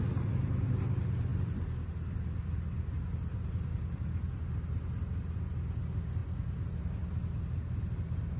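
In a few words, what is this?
diesel engine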